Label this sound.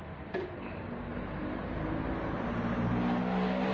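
motor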